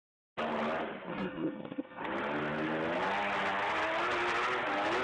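Off-road buggy's engine revving hard at full throttle as it climbs a steep dirt hill. There is some irregular clatter and knocking, with the engine note dipping, around one and a half to two seconds in, then a sustained high-revving note that rises slowly.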